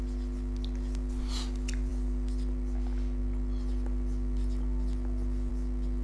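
Marker pen writing on a whiteboard: faint short scratching strokes, over a steady electrical hum.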